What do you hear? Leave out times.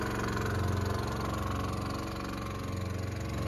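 Small petrol engine running steadily at constant speed on a boat, with a low throb that swells and fades and a steady higher whine over it.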